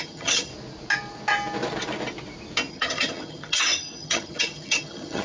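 Irregular light metal-on-metal clinks and taps, about a dozen, each with a short ringing tone, as hand-held steel tools knock together.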